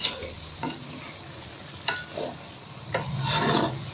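Wooden spatula stirring and scraping thick cooked urad dal in a metal kadai: a scrape, two short knocks against the pan, then a longer, louder scrape about three seconds in.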